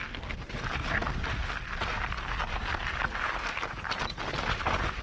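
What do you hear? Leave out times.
Mountain bike descending a rocky, loose trail: tyres crunching over gravel and rock with frequent knocks and rattles from the bike, over a heavy low rumble of wind on the camera mic.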